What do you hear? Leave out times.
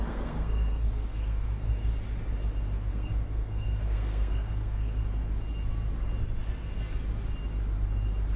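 Outdoor city ambience: a steady low rumble of traffic, with a faint high beep repeating at an even pace through most of it, like a vehicle's reversing alarm.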